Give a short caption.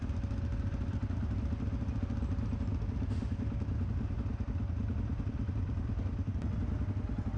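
ATV (quad bike) engines running steadily close by: a constant low drone.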